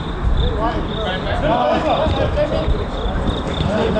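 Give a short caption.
Players' voices calling across a football pitch, with a few sharp thuds of the ball being kicked.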